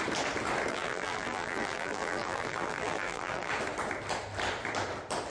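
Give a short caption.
Congregation applauding in a small church, many hands clapping at once.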